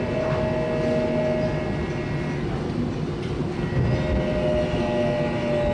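Inside a Seoul Line 1 subway car running on the track: a steady rumble of wheels and car body under the hum of the traction motors. The motor tone fades out partway through and comes back about four and a half seconds in. A few wheel knocks come about three and a half seconds in.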